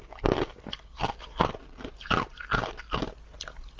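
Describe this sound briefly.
Hard ice being bitten and chewed in the mouth close to a clip-on microphone.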